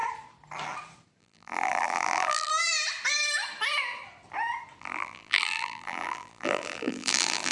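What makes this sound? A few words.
dog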